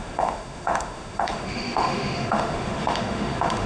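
Footsteps on a hard floor, about two a second, with a telephone ringing briefly, for under a second, about one and a half seconds in, over a low steady hum.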